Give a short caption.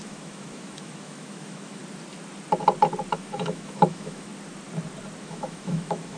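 Steel tap wrench and tap being handled at a bench vise: small irregular metallic clicks and clinks as the tap is fitted and the wrench set on the copper bar.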